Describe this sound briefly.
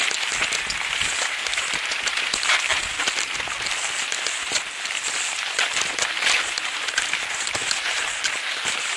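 Mountain bike tyres crunching over a loose gravel dirt road, with a steady rush of noise and many small clicks and knocks from stones and the rattling bike.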